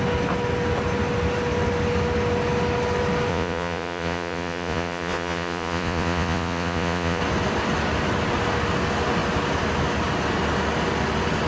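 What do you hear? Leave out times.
The diesel engine of a 100 HP rubber-tracked tractor running steadily as it tills a flooded, muddy field.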